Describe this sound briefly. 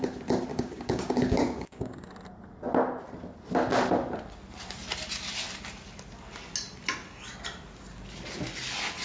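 Metal parts of an electric fan motor clinking and knocking as they are handled by hand.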